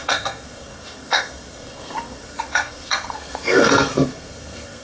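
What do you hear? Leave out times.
A few sharp clinks and knocks.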